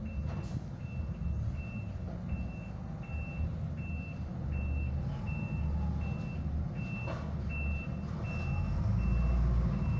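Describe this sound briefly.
Gas-cylinder delivery truck reversing slowly: its reversing alarm gives an even string of short high beeps over the low running of the truck's engine.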